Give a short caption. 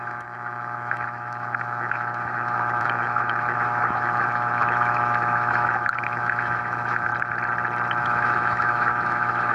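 Running reef aquarium: a steady motor hum with water trickling and gurgling under it, and faint ticks scattered throughout.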